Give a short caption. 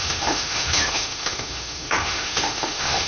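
Boiled mutton pieces sizzling in hot oil in a stainless steel kadai, stirred with a steel ladle that scrapes and clinks against the pan at irregular intervals.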